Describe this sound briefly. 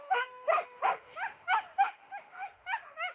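Hunting dogs yelping and barking in pursuit of a wild boar.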